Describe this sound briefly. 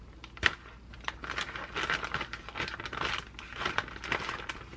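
Kitchen knife slicing an onion on a wooden cutting board.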